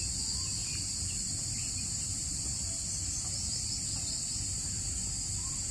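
Steady high-pitched drone of an insect chorus in the trees, with a few faint bird chirps and a low rumble underneath.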